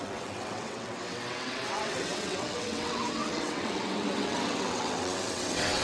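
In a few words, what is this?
kart engine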